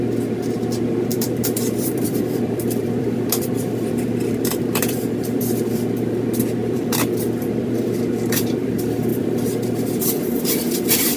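Ordinary scissors snipping through wig lace along the hairline: an irregular run of short, sharp snips. A steady low hum sits underneath and stops shortly before the end.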